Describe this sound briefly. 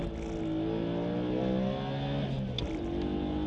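Engine-swapped BMW accelerating at full throttle from a standstill, heard from inside the cabin. The engine note climbs in pitch through each gear and drops at each upshift, several times, and each gear runs longer than the last.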